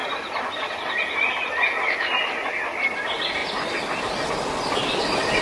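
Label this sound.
stream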